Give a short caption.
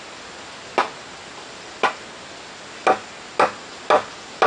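Hand tool chopping into a wooden timber.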